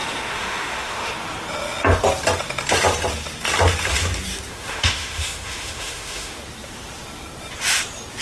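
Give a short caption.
Graham cracker crumb crust being pressed and worked into a metal springform pan: rubbing and scraping with scattered knocks and taps against the pan.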